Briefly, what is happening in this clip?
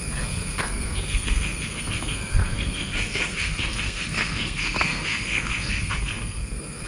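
Tropical forest ambience: insects keep up a steady shrill chorus.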